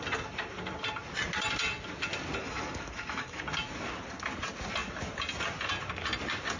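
Irregular small metal clicks and clinks of a steel plow-mount bracket and its bolts being worked by hand into a side-by-side's frame, with a quick run of louder clicks about one and a half seconds in.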